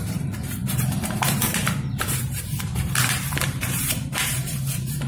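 Sheet of paper being folded and creased by hand: soft rustling broken by short, sharp crinkles, the loudest about one and a half, three, and four seconds in, over a steady low hum.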